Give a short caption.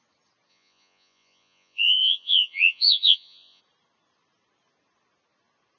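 Female oriental magpie-robin calling.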